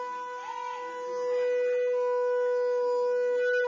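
Conch shell (shankha) blown in one long, steady note that grows louder partway through and stops just before the end.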